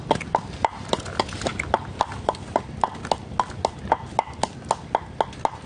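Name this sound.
clicking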